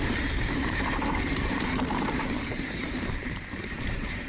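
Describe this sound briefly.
A mountain bike riding down a dirt singletrack: tyres rolling over dirt and roots, with the frame and parts rattling.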